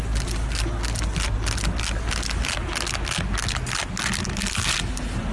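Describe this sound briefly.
Wind buffeting the microphone outdoors, a steady low rumble.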